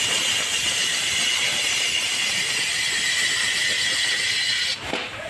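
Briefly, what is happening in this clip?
Hand-held cutting tool shaving the inside of an aluminium wok spinning on a lathe.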